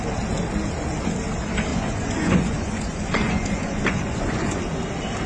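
Bangladesh Railway intercity passenger coaches rolling slowly: a steady rumbling rattle with a run of sharp wheel clicks about one every three-quarters of a second through the middle.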